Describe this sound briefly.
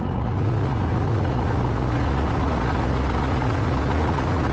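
Diesel freight locomotives passing.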